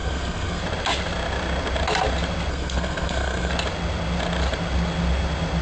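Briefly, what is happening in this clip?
Plastic sunglasses frame and lenses being handled and set down on a desk.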